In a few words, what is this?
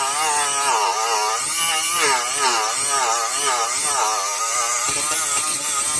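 rotary tool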